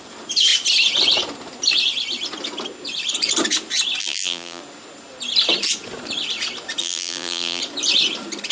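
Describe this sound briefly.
A flock of budgerigars chattering.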